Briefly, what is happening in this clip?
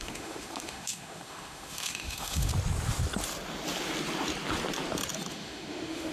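Scattered clicks and rustling on a grassy riverbank.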